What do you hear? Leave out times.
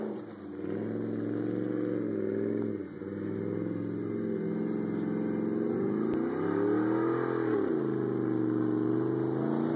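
Lifted GMC 2500HD pickup's 6.0-litre Vortec V8 revving under throttle as it drives off-road, the engine note rising and falling again and again.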